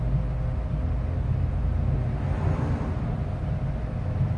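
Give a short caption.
Steady low background rumble with a faint steady hum above it, unchanging throughout.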